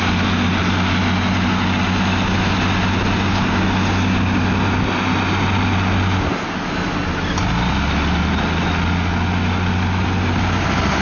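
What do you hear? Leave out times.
Crawler bulldozers' diesel engines running steadily under load as they push dirt.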